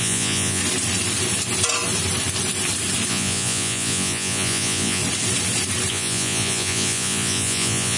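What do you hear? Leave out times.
Potato wedges frying in hot oil in a metal kadai, sizzling steadily, with a metal spatula scraping and turning them around the pan at times.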